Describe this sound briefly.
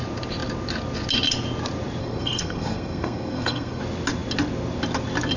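Scattered faint clicks and taps as a circuit board is handled and seated into a metal valve housing.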